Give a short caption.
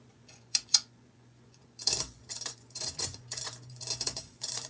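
Hunter Discovery 48-inch ceiling fan running with a low, steady motor hum. A few light clicks come early.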